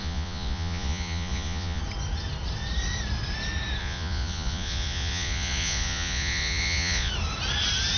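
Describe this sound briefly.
A BetaFPV 85X micro quadcopter's 1105 brushless motors and propellers whining in flight on a 4S battery.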